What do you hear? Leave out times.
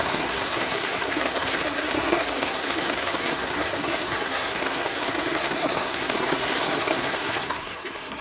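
A 1939 Bolding three-gallon automatic urinal cistern flushing on its own.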